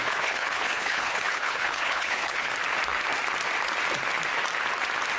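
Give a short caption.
Audience applauding, a steady, dense clapping by many hands that holds at an even level throughout.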